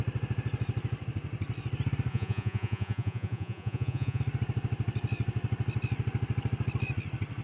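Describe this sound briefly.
A motorcycle engine idling with a steady, rapid putter.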